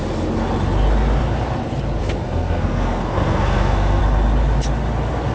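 Semi truck's diesel engine running steadily as the tractor rolls slowly, heard from inside the cab as a continuous low rumble.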